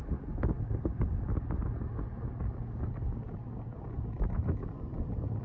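Car being driven: steady low road and engine rumble from inside the cabin, with wind buffeting the microphone and a few short knocks.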